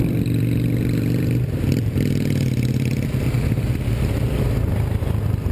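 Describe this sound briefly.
Small motor scooter's engine running at road speed under the rider, with wind rushing over the action camera's microphone.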